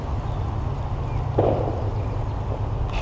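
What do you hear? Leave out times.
Spinning reel being cranked to retrieve an inline spinner: a low steady whir.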